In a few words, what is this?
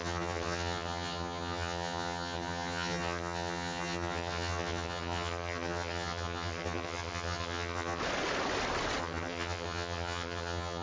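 boat paddling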